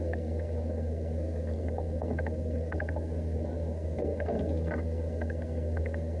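A freshly caught fish being unhooked from a string of mackerel feathers on a boat deck: scattered light clicks and a few louder knocks of fish and tackle against the boat, loudest a little past the middle, over a steady low hum.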